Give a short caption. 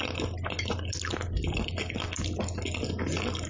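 Close-miked chewing of fried mushrooms: quiet, irregular small wet clicks and smacks of the mouth.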